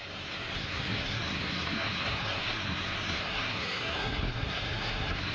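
A vehicle's engine running steadily, a low hum under a dense hiss of wind or road noise, fading in over the first second.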